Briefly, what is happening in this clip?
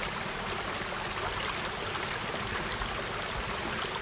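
Water rushing over a small cascade of moss-covered rock steps, a steady, even rush.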